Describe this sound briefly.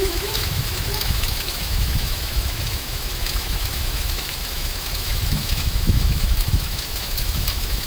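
Wet snow or sleet falling and pattering steadily on leaves and a wooden fence.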